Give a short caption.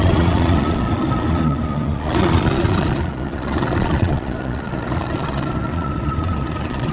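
English Electric diesel locomotive powering up and passing close by.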